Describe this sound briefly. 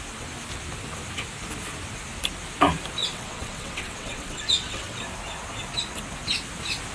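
Scattered short, high bird chirps over a quiet steady background, with a few sharp clicks.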